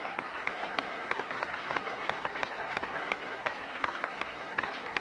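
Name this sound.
crowd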